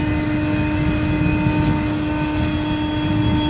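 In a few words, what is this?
snow blower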